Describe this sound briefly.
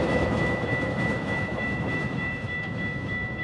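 A Metra commuter train's bi-level cars roll past with a steady high squeal.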